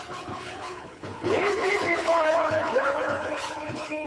Soundscapes > Urban
India Bride (corteo starting)
Sound recorded in India that explores the loudness produced by human activity, machines and environments on cities such as New Delhi, Mumbay and Varanasi.